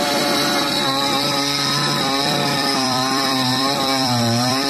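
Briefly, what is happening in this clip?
Petrol chainsaw running hard while cutting through a tree trunk, its engine note dipping and recovering as the chain bogs in the wood.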